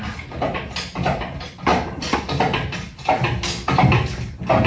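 Hydraulic engine hoist being pumped by hand, its jack handle and linkage clunking in a loose rhythm of about two strokes a second as the boom is raised.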